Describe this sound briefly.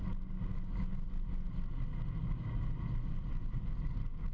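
Polaris RZR side-by-side driving steadily along a gravel road: a constant engine and driving rumble, heavy in the low end.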